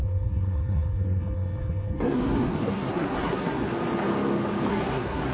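Motorboat engine running, heard from aboard with wind noise. About one and a half seconds in, the sound switches abruptly from a low, dull rumble to a louder, brighter engine drone.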